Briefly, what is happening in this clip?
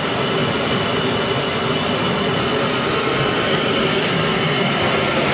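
Steam boiler's burner running with a steady roar and a faint steady hum as the boiler heats up, with steam pressure just starting to build.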